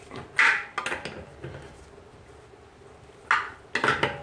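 Breaker bar socket clanking onto wheel lug nuts as they are checked for tightness: a cluster of sharp metal clanks about half a second in and another near the end.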